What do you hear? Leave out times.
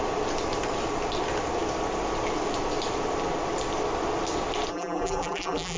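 Tempering spices (mustard seeds, cumin and split chickpeas) frying in hot oil: a faint sizzle with scattered small crackles and pops, over a steady hum.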